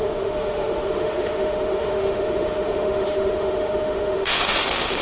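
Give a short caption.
Stick (MMA) welding arc crackling and hissing as a steel base plate is welded on: two short tacks.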